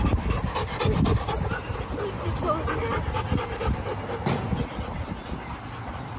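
Dogs panting and whimpering while they play, over a series of low thumps, the loudest near the start and about a second in.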